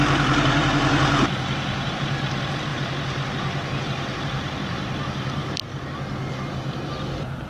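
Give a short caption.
Ford Super Duty pickup truck engine idling steadily.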